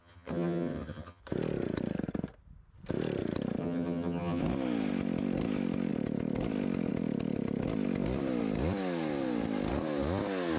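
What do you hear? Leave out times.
McCulloch Mac 610 two-stroke chainsaw running at full throttle and cutting through a log.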